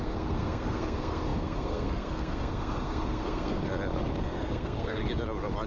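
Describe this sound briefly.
Road Prince RX3 Cyclone motorcycle running steadily at road speed, with heavy wind rumble on the microphone. A voice comes and goes over the ride noise, no words clear enough to make out.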